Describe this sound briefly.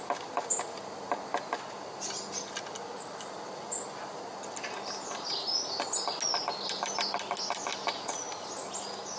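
Blue tit pecking at the rim of a wooden nest box's entrance hole.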